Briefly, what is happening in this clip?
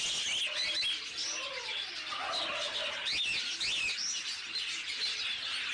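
A flock of caged budgerigars and Java sparrows chattering, with many overlapping short, high chirps throughout.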